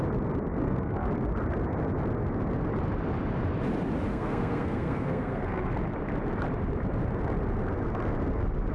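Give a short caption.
Loud, deep, continuous rumble of a volcanic eruption, steady throughout with no distinct blasts.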